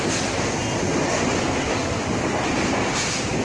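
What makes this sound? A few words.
train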